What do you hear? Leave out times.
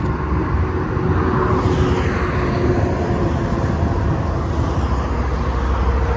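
Outdoor road-traffic ambience: vehicles passing one after another on a nearby road over a steady low rumble. The loudest pass.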